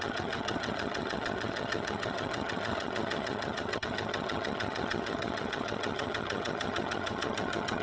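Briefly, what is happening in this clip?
Kubota RT140 power tiller's single-cylinder diesel engine running steadily with a fast, even chugging beat.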